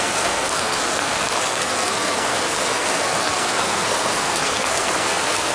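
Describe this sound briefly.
Steady rain falling.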